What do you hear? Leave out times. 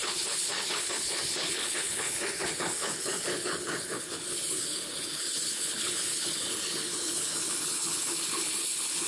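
Flagg Coal Co. #75 steam locomotive working toward the listener.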